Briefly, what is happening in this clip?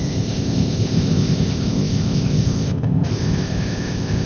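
Iwata airbrush spraying white lacquer paint at about 20 psi.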